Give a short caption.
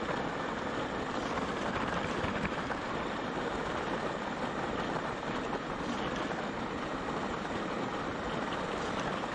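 Radio-controlled car driving fast over a gravel path, heard from a camera mounted on the car: a dense rush of tyre-on-gravel noise.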